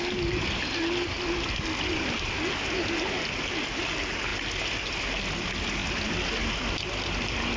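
Heavy rain pouring steadily onto a muddy, waterlogged street: a constant hiss of rain with a few sharp drop ticks close by.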